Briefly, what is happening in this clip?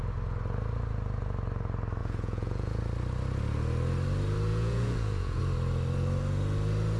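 2019 BMW R nineT Pure's boxer twin engine running steadily.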